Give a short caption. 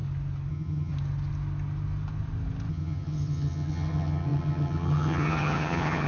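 BMW 528i F10's turbocharged 2.0-litre four-cylinder engine, Stage 2 tuned, heard from inside the cabin.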